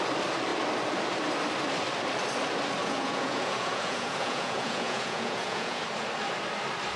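Manila light-rail train running past a station platform: a steady rushing noise of the cars and wheels on the rails, dying away near the end.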